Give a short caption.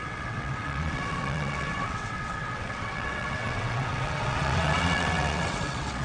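Mercedes-Benz Sprinter ambulance's siren, cycling between a fast up-and-down yelp and a high-low two-tone.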